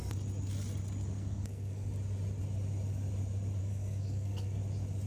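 Steady low drone of an airliner cabin in flight, heard from a passenger seat.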